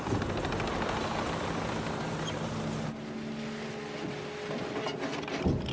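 Tank running, a steady, noisy engine rumble with a few held low tones, and a heavy low thump near the end.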